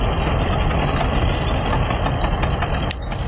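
Chetra T-20 crawler bulldozer's diesel engine running steadily under load as it pushes a blade of soil, with a brief sharp click about three seconds in.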